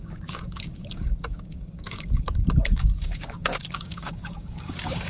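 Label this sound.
water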